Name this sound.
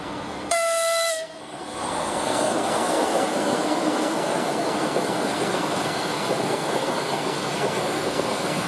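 passenger train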